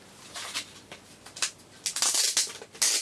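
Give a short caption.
Plastic-wrapped vinyl LP packaging being handled.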